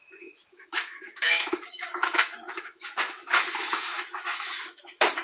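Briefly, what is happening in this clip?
Stainless steel pail and bowl clanking and knocking as they are handled, with a few sharp knocks.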